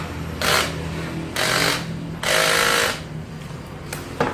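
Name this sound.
cordless drill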